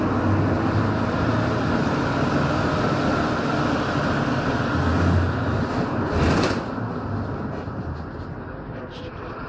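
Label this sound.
bus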